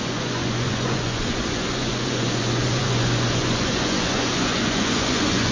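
Steady rushing of water circulating and aerating in live-bait shrimp tanks, with a steady low hum underneath. It cuts off suddenly near the end.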